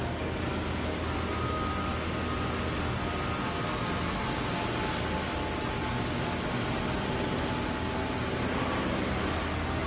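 Cessna 188 Agtruck's piston engine and propeller running steadily at a loud, even drone, heard from inside the cockpit during a low pass over a field.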